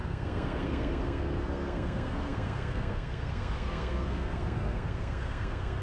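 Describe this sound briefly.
Steady low rumble of a motorbike riding through street traffic, with other vehicles and scooters passing.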